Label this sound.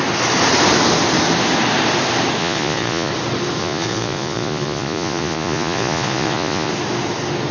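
ocean waves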